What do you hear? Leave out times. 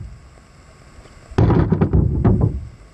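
Loose wooden boards knocking and clattering as they are stepped on and picked up. The knocks come in separate clusters.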